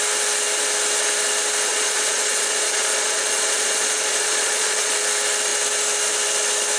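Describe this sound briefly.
Belt grinder running with a steady hum over an even hiss while a knife edge is sharpened on the slack, unsupported part of a 500 grit abrasive belt, smoothing a coarser 220 grit edge.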